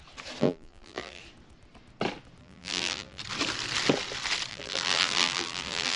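Clear plastic packaging bag crinkling and rustling as it is handled and pulled open, with three short sharp knocks, about a second and a half apart, as items are handled on the table.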